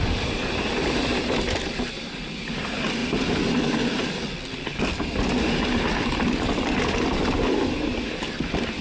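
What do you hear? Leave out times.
Mountain bike descending a rough dirt trail: steady tyre noise and the bike's rattle over roots and rocks.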